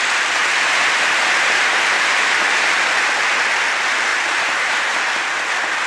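Members of Congress applauding, a dense steady clapping, heard through an old 1941 archival recording with a faint low hum.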